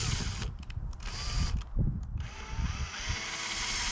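Cordless drill with a 1/8-inch bit pre-drilling a starter hole into a plastic kayak hull: a short burst, then a longer run of about two seconds starting near the middle.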